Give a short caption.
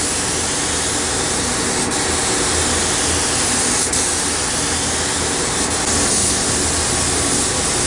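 Paint spray gun hissing steadily as the truck body is sprayed, with a few brief breaks, over a steady hum.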